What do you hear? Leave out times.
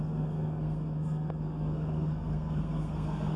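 Bus engine running steadily, heard from inside the passenger saloon: an even, unchanging low hum with no rise or fall in pitch.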